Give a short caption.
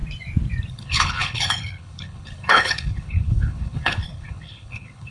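Cats eating from food bowls, with scattered clinks and knocks of the bowls against the floor and each other.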